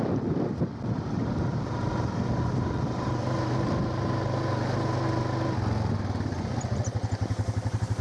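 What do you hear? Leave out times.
New Holland T7.190 tractor's six-cylinder diesel engine running under load close by as it tows an umbilical slurry dribble bar.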